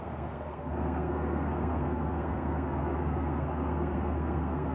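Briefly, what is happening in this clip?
Steady drone of a Boeing 737-800 in flight, heard from inside the cabin: engine and airflow noise with a deep hum.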